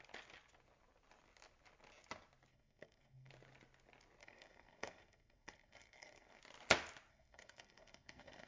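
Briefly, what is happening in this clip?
Clear plastic blister packaging being handled and pulled apart.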